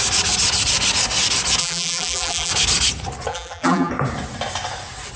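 Wet sandpaper held in the fingertips rubbing over primer on a truck cab's sheet metal, in quick, even back-and-forth strokes. The sanding stops about two and a half seconds in, and a couple of light knocks follow.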